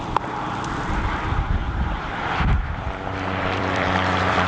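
Wind rushing over the microphone, with a vehicle engine humming steadily underneath, louder in the last couple of seconds.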